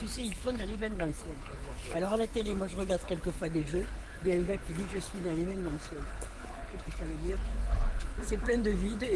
Cahors, Rue du President Wilson, College Gambetta.